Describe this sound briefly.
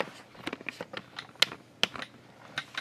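Handling noise on the camera.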